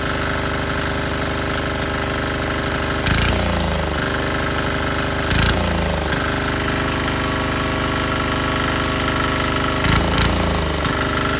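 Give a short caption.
Small single-cylinder air-cooled diesel engine running, its throttle blipped again and again.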